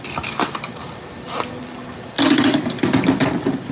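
Acrylic-paint-soaked water gel beads dropped onto paper in a box. They land in a quick flurry of small ticks and soft pats about two and a half seconds in, with faint scattered clicks before that.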